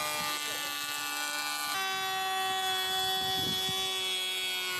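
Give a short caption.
Electric hand planer planing a chamfer along a timber wall plate.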